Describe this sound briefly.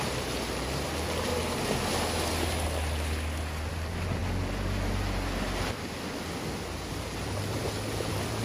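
Jeeps wading through a shallow creek: water rushing and splashing around the tyres over the low hum of the engines, whose note shifts as each vehicle passes.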